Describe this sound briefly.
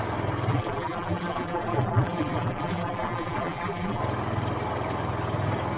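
Steady low hum of a running engine, unchanging throughout.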